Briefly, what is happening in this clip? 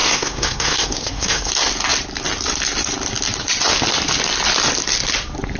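Clear plastic film being torn open and peeled off a sealed deck of playing cards, crinkling and crackling in a quick, irregular run.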